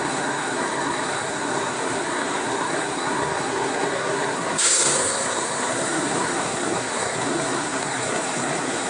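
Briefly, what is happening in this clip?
Diesel engine of a Zoomlion truck-mounted concrete boom pump running steadily.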